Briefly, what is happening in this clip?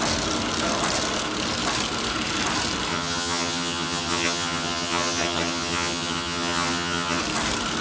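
Shrink sleeve labeling machine running steadily: a constant mechanical hum from its motors and sleeve-feed rollers, with frequent rapid clicks and clatter as aerosol cans move along the conveyor.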